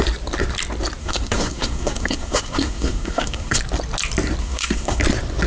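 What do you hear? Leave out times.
Close-miked mukbang eating sounds: wet chewing and lip smacks with many quick mouth clicks, as rice mixed with dal and curry is eaten by hand.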